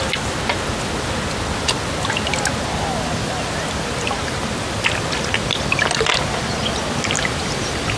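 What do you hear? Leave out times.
Shallow river water sloshing and trickling as hands pick snails off the riverbed, with a few sharp clicks of snail shells dropped into a metal bowl.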